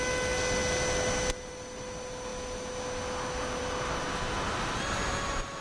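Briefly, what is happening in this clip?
RC airplane's motor and propeller whining, heard from the nose of the plane.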